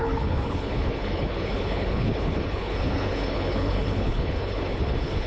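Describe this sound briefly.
Passenger train running along the track: a steady, loud rumble of wheels on rails.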